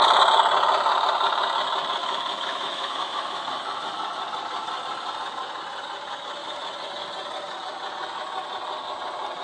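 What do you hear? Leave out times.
Model diesel locomotive's DCC sound decoder (LokSound 5 with a Class 25 sound file) playing a Sulzer diesel engine running under power through a small sugar-cube speaker, with the model's wheels rattling over the track.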